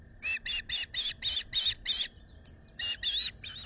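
Osprey calling close to the microphone: a quick series of about seven shrill whistled chirps, then three more after a short pause.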